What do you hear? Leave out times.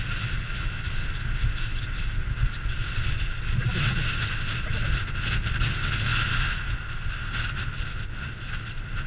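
Bicycle riding over a bumpy tarmac path: tyre rumble and rattling from the bike and camera mount, with wind on the microphone.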